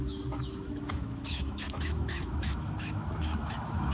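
A quick run of short scratchy rubbing strokes, about four a second, starting about one and a half seconds in, over a low steady hum, with two short falling squeaks near the start.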